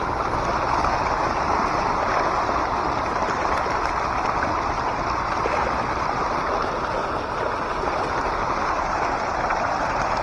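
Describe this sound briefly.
A dense crowd of pond fish thrashing at the water's surface in a feeding frenzy, making a steady, churning splash.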